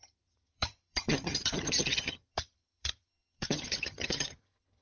Sound effects > Objects / House appliances
Breaking pot long
A mug being smashed with a hammer - taking several smashes
ceramic, pottery, mug, breaking